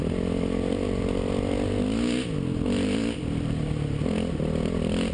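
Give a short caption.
Dirt bike engine running under way, its pitch rising and falling with the throttle.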